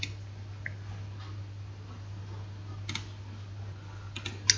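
A few faint computer mouse clicks: one just after the start, one about three seconds in and a quick cluster near the end, over a low steady hum.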